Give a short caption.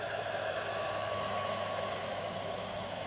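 Large-scale RC model AW139 helicopter in flight: its model gas-turbine engine gives a steady high whine over the rush of the rotor blades.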